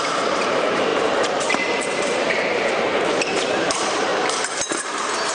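Scattered clinks and taps of steel épée blades over the steady, echoing din of a busy fencing hall.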